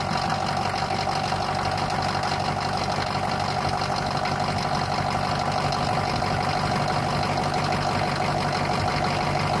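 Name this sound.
diesel engine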